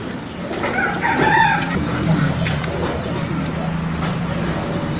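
A chicken calling once in the background, a drawn-out call about a second in that lasts about a second, with a few faint small clicks around it.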